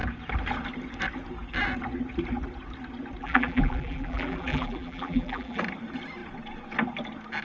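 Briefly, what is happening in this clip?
Water rushing and splashing along the bow of a Rooster 8.1 sailing dinghy as it moves under sail.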